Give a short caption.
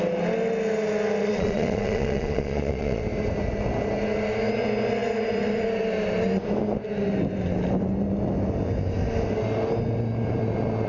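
DJI F450 quadcopter's motors and propellers whining, heard from the GoPro on board, the pitch sliding up and down as the throttle changes. There is a steady rush of wind noise underneath.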